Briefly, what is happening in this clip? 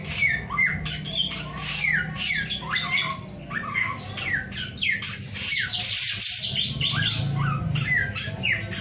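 A caged male samyong, a leafbird, singing without pause: a fast, unbroken string of short, sharp notes, each sweeping down in pitch. A steady low hum runs underneath.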